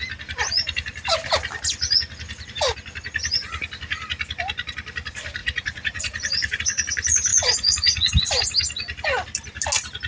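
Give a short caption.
Francolin chicks peeping: many short, faint, high-pitched cheeps scattered irregularly.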